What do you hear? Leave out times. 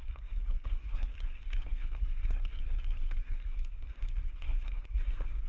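Orange Five full-suspension mountain bike ridden fast down a loose, rocky slate trail: tyres crunching over stones, with frequent sharp rattles and knocks from the bike over the rough ground and a constant low rumble of wind on the chest-mounted camera's microphone.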